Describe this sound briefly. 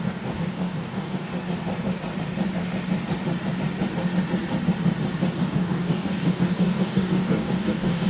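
Steam tank locomotive hauling coaches through the station.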